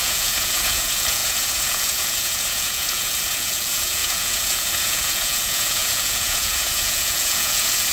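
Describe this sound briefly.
Floor fountain: water jets spraying up and splashing down onto stone paving in a steady hiss.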